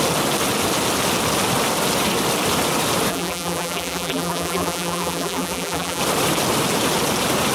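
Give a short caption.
Rain falling steadily: an even hiss with faint scattered drop ticks.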